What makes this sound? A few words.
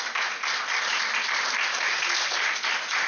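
applause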